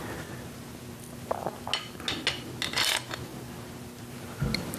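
Small metal clicks and clinks of steel air rifle action parts being handled and fitted together by hand. There is a quick run of sharp clicks about one and a half seconds in, the loudest near three seconds, and a couple more just before the end.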